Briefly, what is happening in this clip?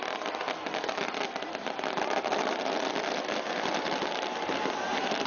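Dense, loud crackling of firecrackers going off in a football stadium, over the noise of the supporters' crowd.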